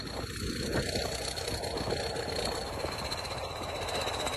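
Heavy vehicle engine idling steadily, a low rumble.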